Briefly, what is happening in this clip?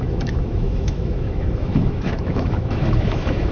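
Steady wind noise on the microphone and sea rumble aboard a small fishing boat.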